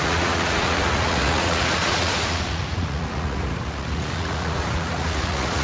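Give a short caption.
Small, calm sea waves breaking and washing up a sandy beach.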